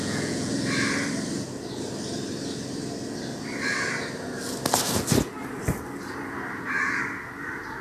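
Small kitchen knife cutting a spiral into a raw potato threaded on a wooden skewer, with a few sharp clicks of the blade against the skewer and plastic cutting board a little past the middle. A bird calls faintly about every three seconds.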